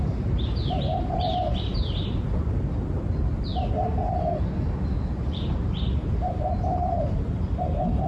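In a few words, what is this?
dove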